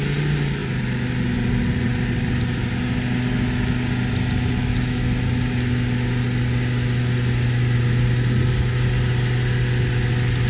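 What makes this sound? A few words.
SUV engine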